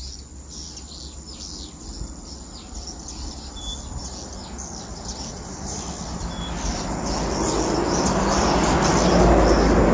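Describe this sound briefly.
Edible-nest swiftlets twittering in flight: short, high chirps from the circling flock. These are the birds' own calls, not the nest house's lure speaker, which is switched off.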